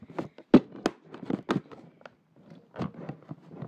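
A clear plastic container being handled while its stuck lid is worked at: a run of irregular plastic clicks, knocks and crackles.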